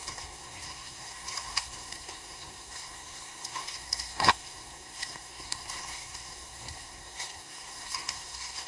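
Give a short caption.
Rowing eight under way.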